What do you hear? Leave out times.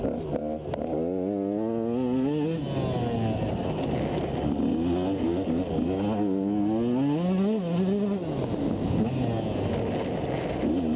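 KTM 125 EXC two-stroke single-cylinder engine ridden hard, revving up and dropping back again and again as the rider accelerates, shifts and brakes around a tight track.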